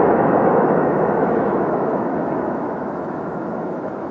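Jet airliner's engines just after touchdown: a steady, loud rushing noise that slowly fades as the aircraft rolls out down the runway.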